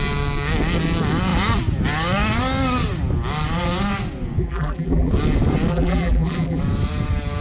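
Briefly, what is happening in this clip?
Large-scale FG RC buggy's two-stroke petrol engine revving up and down over and over as the throttle is worked.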